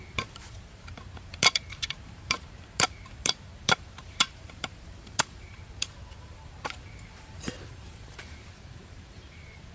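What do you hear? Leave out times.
A machete knocking on a bamboo stake.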